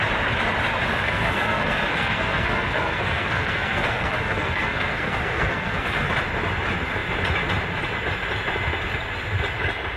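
Suburban electric multiple-unit train running past on the rails: a steady rumble and rush of wheels with the clatter of wheels over rail joints, easing off a little near the end as it moves away.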